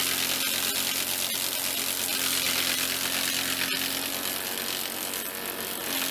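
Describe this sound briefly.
Tractor-driven hydraulic machine spinning a Sydney blue gum log and shaving it down, a steady hiss of cutting over the hum of the tractor and its hydraulics, with a few sharp clicks.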